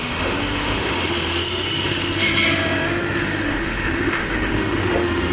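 A motor vehicle engine running steadily with a low hum, and a brief higher tone about two seconds in.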